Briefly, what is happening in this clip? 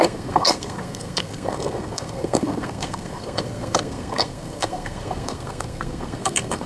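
Close-up eating sounds of chicken curry and rice taken by hand: wet chewing and sharp mouth clicks.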